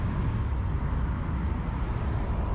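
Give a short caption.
Steady city street traffic noise: the rumble of passing cars and buses.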